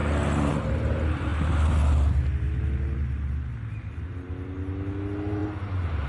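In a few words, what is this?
sports car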